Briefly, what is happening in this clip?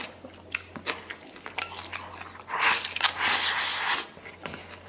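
Close-miked eating: a man chewing mouthfuls of rice and soft braised beef tendon, with wet mouth clicks and smacking coming in irregular bursts.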